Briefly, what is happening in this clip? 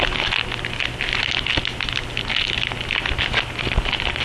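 Plastic wrapper of a 2010 Score trading-card rack pack crinkling and tearing as it is opened by hand.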